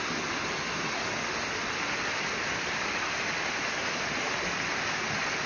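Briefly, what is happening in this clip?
Waterfall pouring into a rock pool: a loud, steady rush of falling water.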